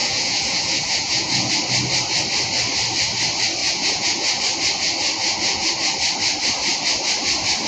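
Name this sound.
insects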